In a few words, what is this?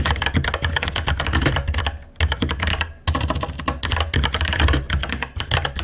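mechanical keyboard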